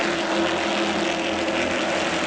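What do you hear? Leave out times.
A pack of V8 late model stock cars racing past at full throttle, their engines merging into one steady, loud drone.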